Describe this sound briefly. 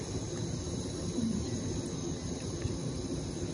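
Crickets chirping steadily in a night-time garden.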